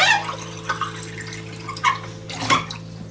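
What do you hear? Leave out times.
Water in a cooking pot bubbling and splashing in short, irregular blips.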